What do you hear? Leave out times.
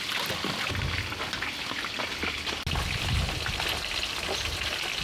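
Eel and catfish deep-frying in a wok of oil, a steady sizzle.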